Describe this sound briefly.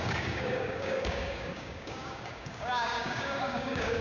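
Jumping stilts (powerbocks) landing on a hard hall floor.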